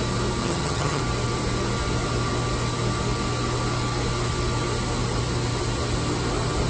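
Steady low hum over hiss from the motor of a Sunpro motorized roll-down shade screen, running as the screen lowers.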